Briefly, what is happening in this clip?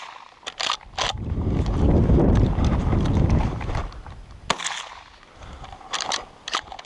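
Irregular sharp metallic clicks and clacks of an Adler A110 lever-action shotgun being reloaded, shells pushed into the magazine and the action worked, two of the clicks much louder than the rest.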